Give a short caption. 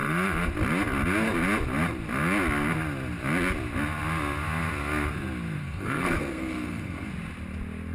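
Suzuki dirt bike engine revving up and falling back again and again as it is ridden hard on a motocross track, with scattered clattering knocks from the bike.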